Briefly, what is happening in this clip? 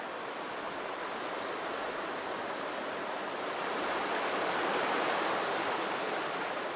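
Rushing whitewater of river rapids.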